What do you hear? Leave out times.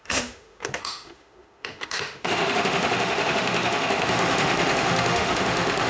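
Scissors cutting through linen cloth in a series of separate snips.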